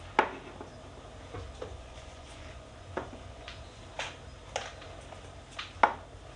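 Plastic food containers and jars being set down and shifted on a kitchen cupboard shelf, a series of separate clacks and knocks, the loudest about five and a half seconds in.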